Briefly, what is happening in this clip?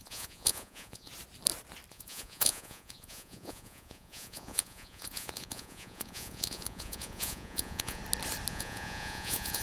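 Footsteps of a person walking on a paved sidewalk, an irregular run of short steps and scuffs.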